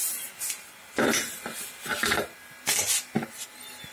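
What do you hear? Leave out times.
A plastic funnel being handled and set into the glass neck of a demijohn: a few scattered light knocks and rubs.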